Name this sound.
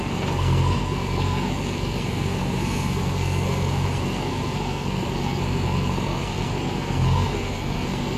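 backhoe loader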